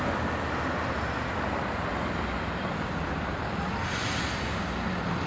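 Steady road-traffic noise with a PCC streetcar running across the junction, and a brief swell of hiss about three and a half seconds in.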